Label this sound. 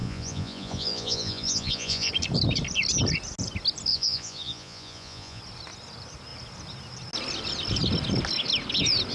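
songbird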